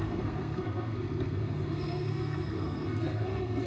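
Steady low rumble and hum inside a submarine ride's cabin, with faint voices near the end.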